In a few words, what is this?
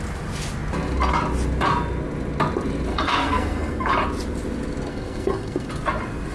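pipe bender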